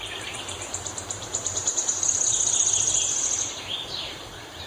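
Small birds chirping outdoors, with a high, fast trill that grows louder about two seconds in and stops near four seconds, over faint steady background noise.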